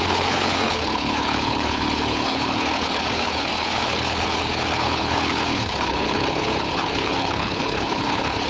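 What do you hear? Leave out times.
Motorcycle engine heard from on board while riding, its revs climbing and falling again and again through gear changes and bends, over steady wind noise.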